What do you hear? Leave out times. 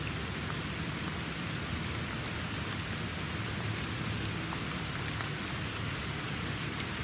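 Steady rain falling, with a few sharper single drop ticks.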